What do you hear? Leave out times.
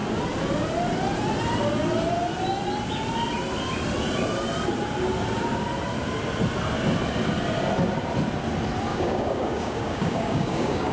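JR East 209 series 1000-subseries train pulling away and accelerating, its Mitsubishi GTO-VVVF inverter whining in a series of rising tones that step up in pitch, over the rumble of the train.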